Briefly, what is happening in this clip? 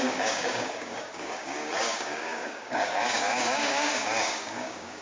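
A dirt bike engine revs hard in repeated bursts, its pitch rising and falling as the rider works the throttle on and off over rough trail.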